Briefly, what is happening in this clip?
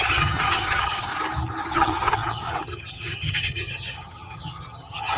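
Homemade RC crawler truck running over rocky gravel: its small electric motor and gearbox whirring while the tyres scrape and knock over the stones.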